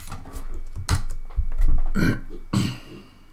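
A handful of computer keyboard and mouse clicks and knocks on a desk, close to the microphone, about six in the first three seconds. The loudest is a heavier thud about two seconds in.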